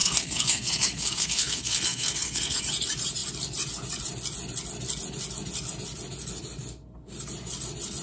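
Steel knife blade scraping back and forth over a 400-grit vitrified diamond whetstone in quick regular strokes, coarse sharpening of a santoku edge. The strokes stop briefly just before seven seconds in, then carry on.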